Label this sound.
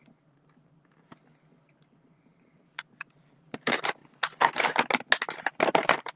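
plastic bag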